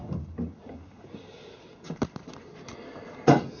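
A few light clicks and knocks from hands working a quick-release woodworking vise with a wooden jaw, the loudest one near the end.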